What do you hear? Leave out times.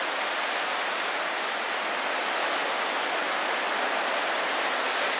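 Ocean surf: a steady, even wash of noise with no single breaking wave standing out.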